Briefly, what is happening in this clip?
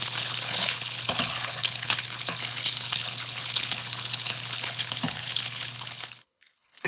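Egg-coated tofu slices frying in oil in a nonstick pan.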